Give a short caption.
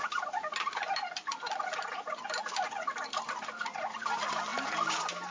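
Workshop sounds played back fast, as in a time-lapse.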